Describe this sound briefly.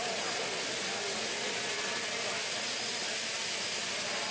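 3DR Solo quadcopter flying close by, its four propellers and electric motors making a steady hiss.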